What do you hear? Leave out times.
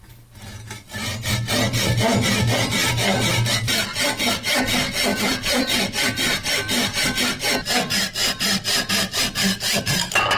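Abrasive strip sanding an ash handle as it spins on a wood lathe: a steady hiss over a faint motor hum.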